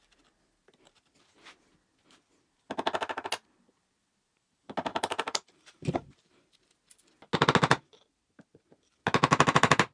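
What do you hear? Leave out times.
Steel wood chisel paring and scraping a plywood edge in short rattling bursts.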